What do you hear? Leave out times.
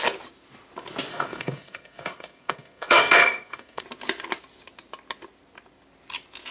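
A cream-cheese wrapper crinkling as a silicone spatula scrapes the cream cheese off it into a steel mixing bowl, with irregular small clicks and scrapes against the bowl and wire whisk.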